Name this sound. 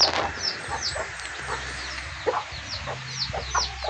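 chicken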